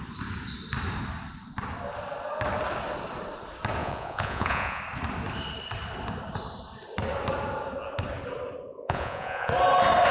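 Irregular thumps and knocks, roughly one a second, with people's voices.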